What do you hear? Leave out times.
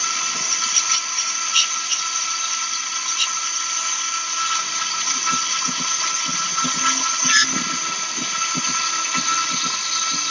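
Electric motor spinning a wire wheel brush with a steady high whine and a scratchy hiss as a rusty metal part is pressed against it to strip the rust. A few sharp ticks come through.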